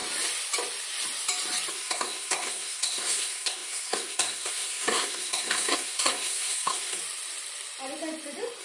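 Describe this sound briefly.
Mint and coriander leaves sizzling in hot oil and ghee in a steel pressure cooker.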